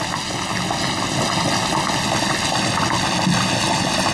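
Arroz brut, a rice and vegetable stew in broth, bubbling at a steady boil in a terracotta casserole over a gas flame, with many small scattered pops.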